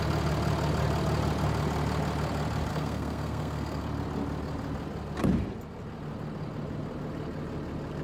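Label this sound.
diesel engine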